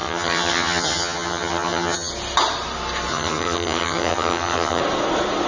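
Two sharp knocks, one right at the start and one about two seconds in, the second ringing briefly. Under them runs a steady mechanical hum with a low rumble.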